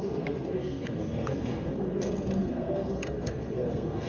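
Scattered light clicks and ticks as pieces of jewelry and a benchtop gold-testing analyzer are handled, over a low murmur of background voices.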